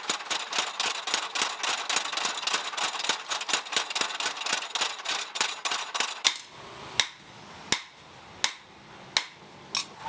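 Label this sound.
power hammer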